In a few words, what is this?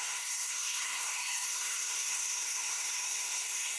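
power tool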